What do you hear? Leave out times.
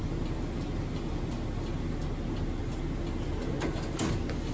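A city bus running steadily, with its low engine and road rumble heard from inside the cabin.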